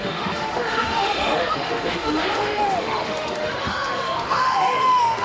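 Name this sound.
whistle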